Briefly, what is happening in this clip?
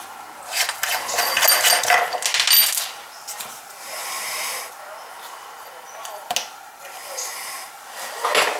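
Small metal parts of a two-handle Delta kitchen faucet clinking and clattering against each other as they are handled and taken apart, in irregular bursts.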